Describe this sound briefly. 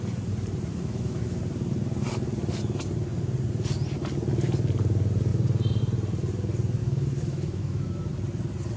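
A motor vehicle engine running steadily.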